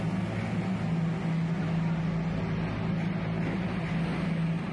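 Several motorcycles riding round inside a steel-lattice globe of death, their engines running loud and steady at an unchanging pitch.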